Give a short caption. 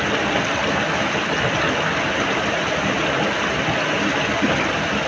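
Muddy water rushing steadily through a cut dug in a mud bank, an unbroken rushing noise with no pauses.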